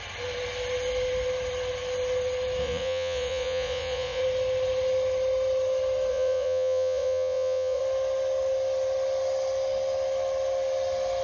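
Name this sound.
steam whistle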